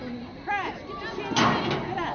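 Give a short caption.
Scattered shouts and calls from players, coaches and spectators at a youth football game, with no clear words.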